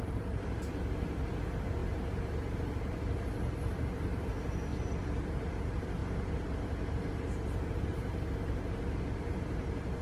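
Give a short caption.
Alexander Dennis Enviro 200 MMC bus's diesel engine idling steadily at a constant pitch, a deep low hum as heard inside the passenger saloon.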